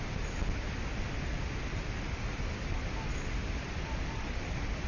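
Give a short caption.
A steady, loud hiss fills the sound.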